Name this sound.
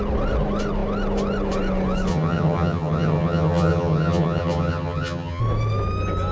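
police siren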